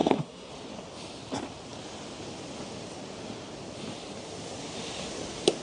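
Steady wind and rustling noise close to the microphone, with one sharp click near the end.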